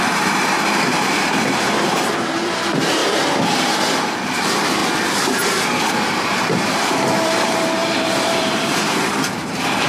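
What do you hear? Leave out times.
Container freight wagons rolling past, their wheels clattering steadily over the rails with many short clicks and a few brief thin squeals of wheels against rail.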